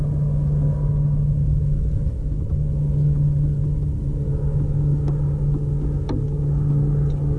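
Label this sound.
motor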